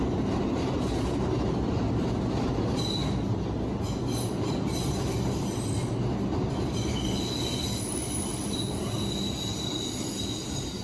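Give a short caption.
R142 subway train running through a tunnel: a continuous loud rumble of steel wheels on rail.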